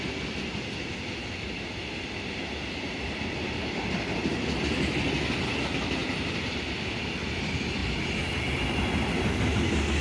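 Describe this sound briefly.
Freight train of coal hopper wagons hauled by a class 186 electric locomotive rolling past, loud and sustained.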